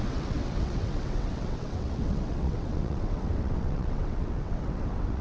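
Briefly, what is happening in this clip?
Heavy surf from huge breaking ocean waves: a steady, loud rumbling wash of noise, with wind buffeting the microphone.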